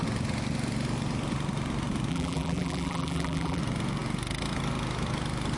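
Small snowmobile's engine running steadily as it travels across snow, a constant motor drone over the hiss of the track and snow.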